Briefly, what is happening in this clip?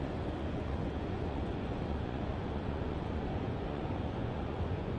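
River water rushing over rocks: a steady, even rush.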